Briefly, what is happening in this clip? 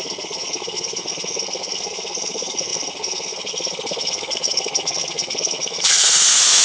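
Vintage belt-driven air compressor running steadily: a cast iron K-series pump driven by a 3/4 HP General Electric electric motor.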